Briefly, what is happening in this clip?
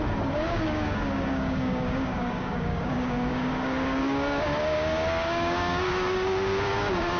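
The 1000cc engine of a Stohr F1000 formula race car at high revs, heard onboard.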